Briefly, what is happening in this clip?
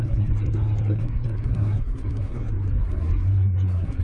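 Toyota AE86's 5-valve (20-valve) 4A-G 1.6-litre inline-four with a homemade intake manifold, heard from inside the cabin under acceleration.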